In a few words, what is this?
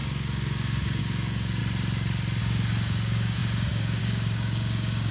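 lawn tractor engine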